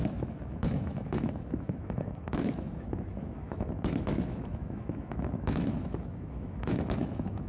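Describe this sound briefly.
Aerial fireworks shells bursting overhead, each a sharp bang over a continuous low rumble.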